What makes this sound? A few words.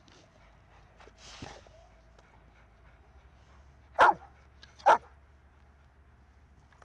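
dog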